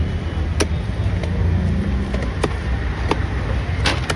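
Knife blade chopping through a large snakehead fish onto a wooden chopping block: sharp, irregular knocks about once or twice a second. A steady low rumble runs underneath.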